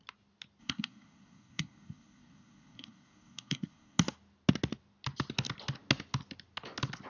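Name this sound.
computer keyboard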